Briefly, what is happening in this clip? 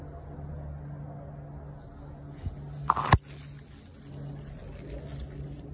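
Radish leaves and stalks rustling and crackling against the microphone as the phone is pushed through them, over a steady low mechanical hum.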